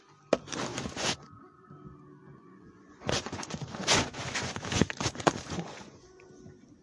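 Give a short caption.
Two spells of crackling, rustling noise with sharp clicks.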